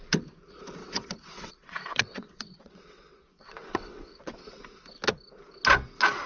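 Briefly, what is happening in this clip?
Scattered clicks and knocks of jumper-cable clamps being handled at a van's battery.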